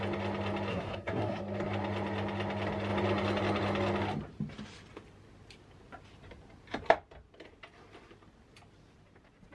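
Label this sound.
sewing machine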